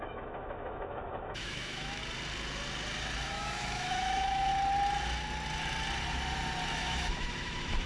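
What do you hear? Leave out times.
Go-kart engines running as the karts lap the track.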